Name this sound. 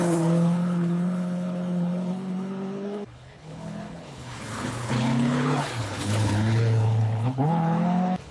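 rally car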